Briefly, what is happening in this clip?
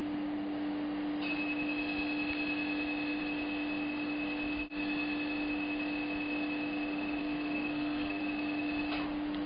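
A dental laser's steady high beep sounding while the laser fires on the lesion.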